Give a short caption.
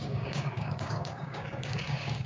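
Dry twigs and sticks rustling and clattering as they are piled onto a small open wood fire, with sharp crackles and snaps throughout.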